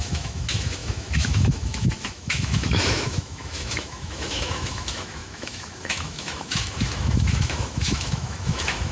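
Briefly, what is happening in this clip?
Irregular knocks, clicks and rustles from a handheld phone being carried around.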